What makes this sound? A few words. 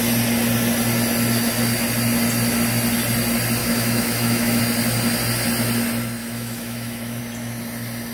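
machine hum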